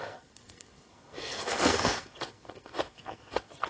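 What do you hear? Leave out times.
Close-miked chewing and crunching of cabbage kimchi, many small crisp crunches and wet mouth clicks following one another steadily.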